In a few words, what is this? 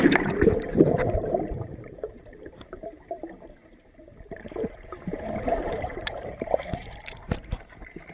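water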